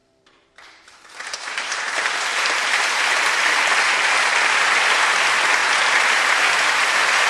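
Applause from many hands clapping, swelling in about half a second in and then holding loud and steady.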